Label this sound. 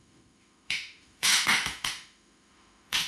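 snapping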